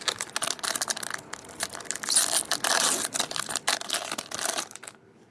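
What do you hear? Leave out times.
Foil wrapper of a trading-card pack crinkling and tearing open by hand.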